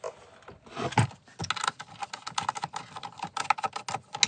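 Rapid, irregular clicking and ticking of a hand screwdriver turning screws out of the plastic housing of an LED moving-head stage light, starting about a second in.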